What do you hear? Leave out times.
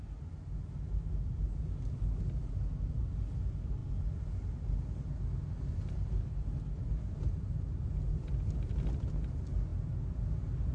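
Car driving slowly on a city street, heard from inside the cabin: a steady low rumble of engine and tyres on the road.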